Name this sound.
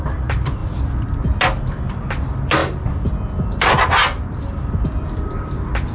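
hand tools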